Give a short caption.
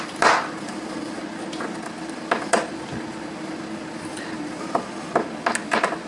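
Small, sharp clicks and taps of a T7 Torx screwdriver and fingers against the hinge screws and aluminium case of a 13-inch unibody MacBook Pro, as the LCD assembly's screws are loosened. There are about nine scattered clicks.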